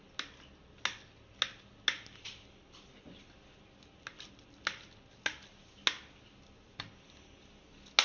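Knife cutting a block of paneer into cubes on a plate, the blade clicking sharply against the plate with each cut: about ten clicks, irregularly spaced, the last one the loudest.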